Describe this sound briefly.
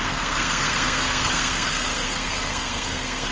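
A large bus's engine idling with a steady, unchanging hum.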